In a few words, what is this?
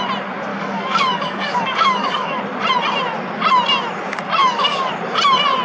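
bird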